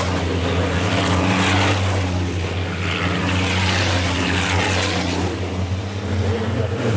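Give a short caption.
Racing trucks' big diesel engines running loud past a circuit, a steady low drone underneath with engine notes that rise and fall as the trucks go by.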